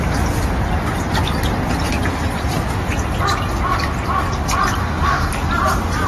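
Water running from the spout of a shrine's stone purification fountain into its basin, a steady trickle and splash. From about three seconds in, short high chirps repeat roughly twice a second over it.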